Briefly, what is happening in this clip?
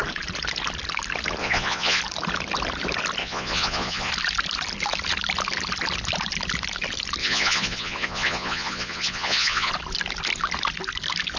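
Shallow water splashing and trickling as hands work through it: a continuous, irregular run of small splashes.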